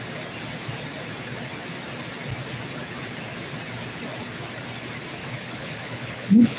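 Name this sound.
room tone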